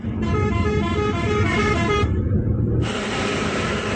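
A vehicle horn sounds a rapid run of short toots, several a second, over steady road and engine noise inside a moving car. The horn stops after about two seconds and the drive noise carries on.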